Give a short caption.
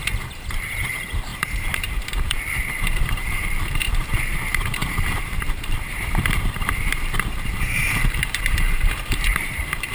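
Mountain bike riding fast over dirt single track: frequent clicks and rattles from the bike on the rough ground, over a low wind rumble on the microphone.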